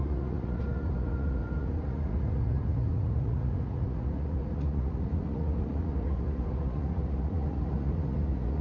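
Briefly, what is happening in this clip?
Steady low cabin roar of an Airbus A321-211 airliner in flight, the engine and airflow noise heard from a window seat inside the cabin.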